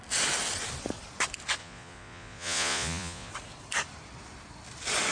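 Three short hissing bursts about two and a half seconds apart, with a few sharp clicks in between, as the fuses of three Knetter King crackling fountain fireworks are lit one after another with a jet torch lighter. Near the end the first fountain is spraying sparks.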